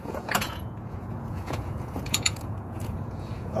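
A few faint metallic clicks and taps from hand tools being handled, with a close pair of clicks in the middle, while trailing-arm bolts are being tightened down.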